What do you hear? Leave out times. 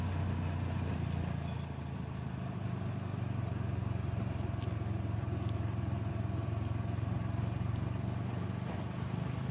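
Auto-rickshaw engine running under way, heard from inside the open cab: a steady low hum with road and wind noise.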